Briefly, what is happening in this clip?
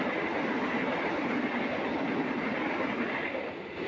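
Diesel-electric locomotive hauling a rake of stainless steel passenger coaches, approaching and passing at speed.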